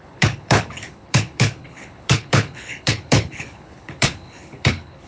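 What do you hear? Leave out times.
A small hammer tapping a wooden block, seating walnut kumiko strips down into the lattice.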